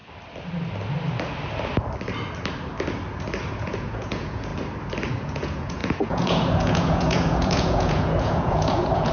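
Jump rope slapping a concrete floor in a steady skipping rhythm, fading in at the start and getting louder about six seconds in, at about three slaps a second.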